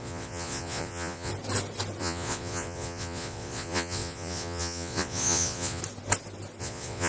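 Rabbit chewing and biting watermelon: faint, irregular wet crunching clicks, with a few sharper bites in the second half, over a low steady hum.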